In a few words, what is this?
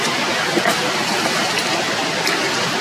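ambient noise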